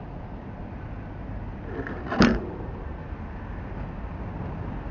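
Steady low rumble of road traffic, with one short, sharp, loud knock about two and a half seconds in.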